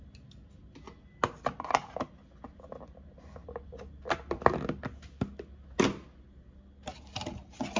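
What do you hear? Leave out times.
Chopsticks clicking and tapping against a plastic food container and a plate as food is served, in three clusters of quick taps and light knocks.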